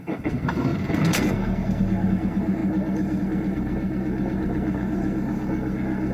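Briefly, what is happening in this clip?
Citroen Jumper van's diesel engine cold-starting at −17 °C.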